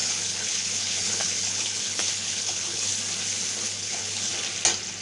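Chopped onions sizzling in hot mustard oil in a metal kadai while a metal spatula stirs them, as they fry toward brown. There is one sharp knock near the end.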